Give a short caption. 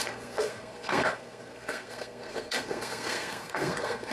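Paper and cardboard packaging being handled: instruction sheets rustling and the box flaps and inner packing shifting, in scattered short rustles and clicks.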